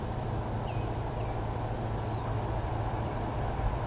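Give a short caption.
A steady low rumble with an even hum underneath, and a few faint, short bird chirps scattered through it.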